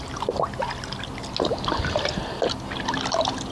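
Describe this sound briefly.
Hands swishing a small glass shot glass in a bucket of soapy water to rinse the car soap out of it: irregular small splashes and drips.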